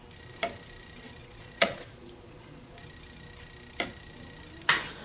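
A metal spoon lightly clinking against a glass measuring cup four times, at uneven gaps, while it skims foam off melted butter being clarified.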